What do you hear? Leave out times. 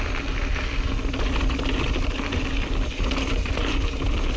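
YT Jeffsy full-suspension mountain bike ridden over rocky dirt singletrack: tyres crunching over stones, with the chain and parts rattling continuously and sharp knocks as it hits rocks. Wind rumbles on the camera microphone throughout.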